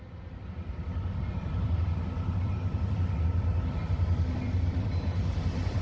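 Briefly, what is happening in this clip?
The trailing diesel-electric locomotives of a long freight train, from a Union Pacific SD70ACe back to a BC Rail Dash-8, passing close by with a steady low engine drone mixed with wheel and rail noise.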